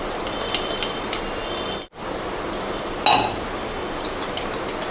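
A fork whisking a thick spice paste in a small stainless-steel bowl: quick scraping and light clinking of metal on metal, with one sharp, louder clink a little over halfway through.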